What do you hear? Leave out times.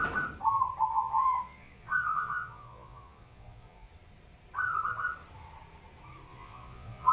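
Zebra dove (perkutut) cooing in repeated short phrases, each a quick run of rapid notes, with brief pauses between.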